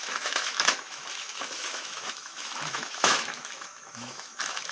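Plastic courier mailer bag crinkling and tearing as it is ripped open by hand. Two louder bursts come about half a second in and a little past the middle.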